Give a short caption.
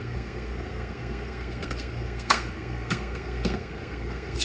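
Plastic cover and cloth being handled and fitted over a printer: light rustling with scattered soft clicks and taps.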